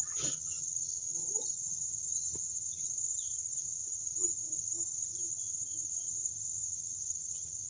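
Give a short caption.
Steady high-pitched drone of insects, unbroken throughout, with faint distant voices and a few soft taps underneath.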